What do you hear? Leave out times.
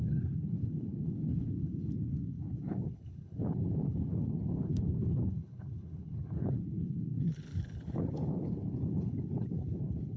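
Wind buffeting the microphone in a steady low rumble on choppy water, with water lapping at a kayak hull and occasional knocks and clicks from handling the fishing gear.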